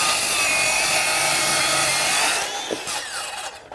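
Ryobi One+ HP 18V brushless 7-1/4-inch circular saw cutting through a wooden board. The cutting noise stops about two and a half seconds in as the blade clears the board, and the motor then winds down with a falling whine.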